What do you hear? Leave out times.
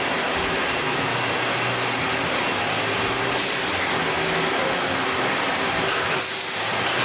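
2006 Hardinge Elite II-8/51 CNC lathe running under power and cutting parts: a loud, steady wash of machine noise with a constant hum.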